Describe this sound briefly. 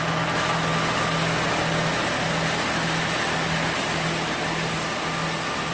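Hasatsan H2050 vacuum hazelnut harvester running steadily while it harvests through three suction hoses: a constant machine hum under a rushing of air.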